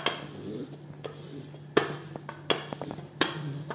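Rolling pin working a thin sheet of baklava dough on a starch-dusted granite countertop, with a series of sharp knocks as the pin strikes the stone, over a faint steady hum.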